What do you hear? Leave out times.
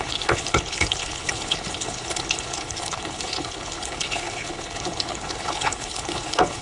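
Thick-cut bacon sizzling steadily in a heavy pan, over rain pattering on a campervan roof.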